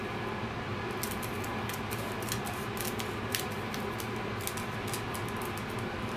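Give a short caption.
Scissors snipping through plastic fruit netting in scattered small clicks.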